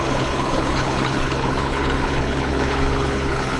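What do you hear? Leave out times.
Bobcat E20 mini excavator's diesel engine running steadily as the machine travels on its tracks.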